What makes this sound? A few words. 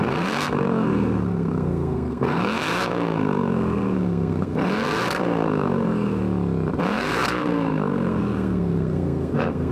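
car engine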